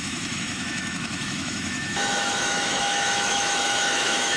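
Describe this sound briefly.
CH-47 Chinook helicopter running: its twin turboshaft engines give a steady, loud whine of several tones over dense rotor and engine noise.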